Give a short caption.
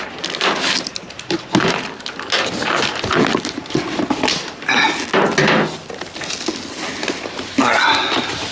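Cardboard shipping box being opened: its plastic packing straps cut and the flaps pulled apart, giving a run of sharp cracks, scrapes and creaks of cardboard, with a few squeaks.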